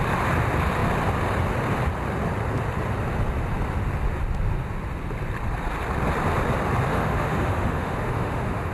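Small waves washing in over shallow sand, with surges about half a second in and again near the end, over a low rumble of wind on the microphone.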